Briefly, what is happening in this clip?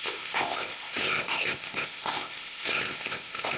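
Vegetables stir-frying in oil in a kadai.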